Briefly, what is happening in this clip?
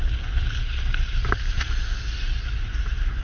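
Wind buffeting an action camera's microphone at skiing speed, a steady loud rumble, over the hiss of skis and a snowboard sliding on snow.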